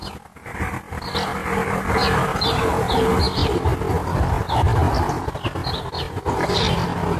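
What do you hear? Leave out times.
Birds chirping.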